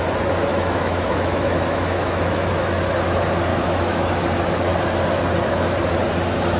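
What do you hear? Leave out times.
Train running with a steady, even noise, a low hum and a constant higher tone underneath.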